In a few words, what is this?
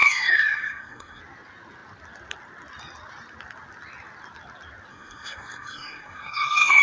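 parrot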